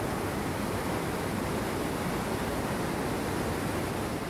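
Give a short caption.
Rushing creek water tumbling over rocks in rapids.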